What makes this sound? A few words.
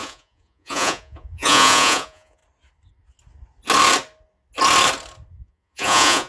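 power tool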